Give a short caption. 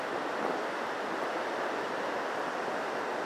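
Steady wash of surf breaking on a sandy beach.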